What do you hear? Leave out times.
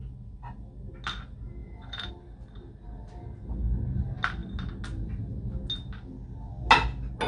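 Stainless steel kitchen canisters and their lids being handled and set down: scattered clinks and knocks of metal, some with a short ring.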